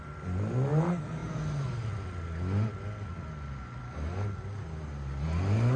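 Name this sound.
motorcycle engine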